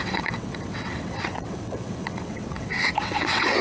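Handling noise from the camera being picked up and moved: a few light clicks, then rustling that grows louder near the end.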